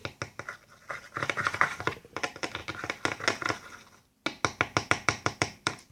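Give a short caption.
A thin brush stirring a melted lipstick mixture in a small plastic cream-jar lid.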